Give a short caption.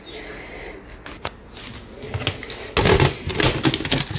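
Plastic blender jar being set down and seated on a KitchenAid blender base: scattered light clicks.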